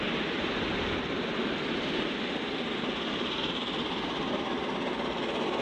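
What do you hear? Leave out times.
Steam locomotive 60163 Tornado, a three-cylinder A1 Pacific, working hard as it climbs a 1 in 89 gradient at the head of a train of coaches.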